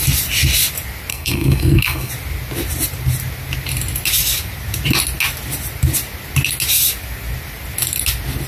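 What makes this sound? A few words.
correction tape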